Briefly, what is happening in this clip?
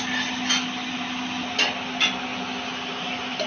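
Metal kitchen utensils clinking and tapping several times over a steady low hum.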